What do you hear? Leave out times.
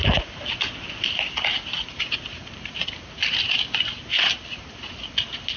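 A card-backed lip gloss package being torn and crinkled open by hand: a run of irregular crackles and small rips.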